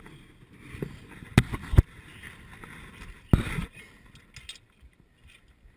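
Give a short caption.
Close rustling and scuffing of clothing and gear against the mountain bike.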